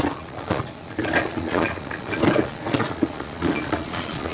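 A small electric nail drill and its parts handled and fitted back into their box: a string of irregular sharp clicks, taps and knocks.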